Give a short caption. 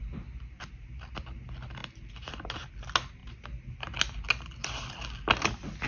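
Paper sticker sheets and washi pieces being handled, peeled and pressed on a tabletop.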